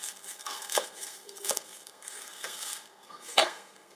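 Kitchen knife cutting a bunch of fresh basil on a wooden board: a few sharp taps of the blade over the rustle of the leaves, the loudest near the end, then the leaves rustling as they are pushed into a plastic blender jug.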